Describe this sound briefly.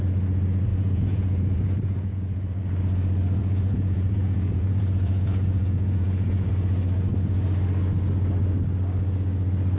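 Boat engine running steadily, a low, even drone.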